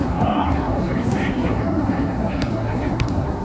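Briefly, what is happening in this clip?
Volleyball being played on sand: sharp slaps of the ball off players' hands and arms, one at a time and scattered unevenly as rallies go on, over a steady outdoor background hiss.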